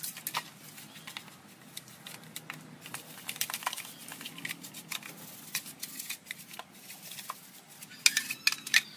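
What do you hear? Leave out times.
Small brush scrubbing a wet plastic motorbike headlamp housing in soapy water: irregular scratchy strokes, with clicks and knocks of the plastic being handled and some wet squishing.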